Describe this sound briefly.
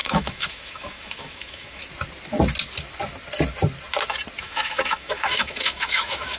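Materials being worked by hand: irregular clicks, taps and scraping.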